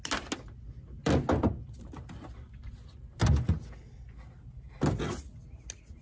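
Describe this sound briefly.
Sharp knocks and clacks of hand tools and wire being handled on a metal boat: wire cutters and strippers working and being set down, and a plastic connector box being handled.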